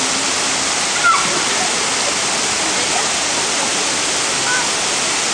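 Steady rushing of waterfalls pouring into a pool, with a brief high call about a second in.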